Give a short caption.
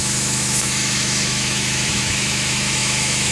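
Honda 7.5 hp gasoline engine of a cable winch running steadily under load as it reels in steel cable hauling a pallet of chayote crates up the slope.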